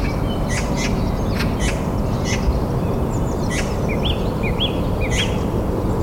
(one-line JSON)
{"title": "London, UK - Filter bed birds", "date": "2022-01-13 08:15:00", "description": "Dog walk through the filter beds capturing the sounds birdsong and occasional industry", "latitude": "51.56", "longitude": "-0.04", "altitude": "7", "timezone": "Europe/London"}